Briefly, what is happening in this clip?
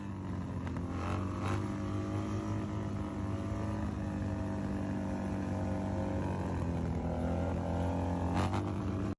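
Harley-Davidson V-twin motorcycle engine running under load during a wheelie, its revs rising and falling.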